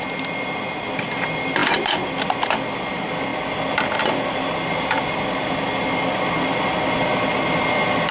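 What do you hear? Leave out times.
Small metal parts clinking and knocking against a workbench a few times over a steady hum.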